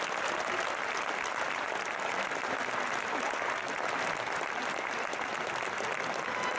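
A large audience applauding, many hands clapping at once at a steady level throughout.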